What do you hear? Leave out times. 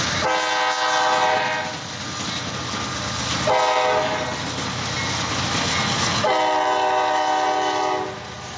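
Freight cars rolling past with wheels clicking over the rail joints.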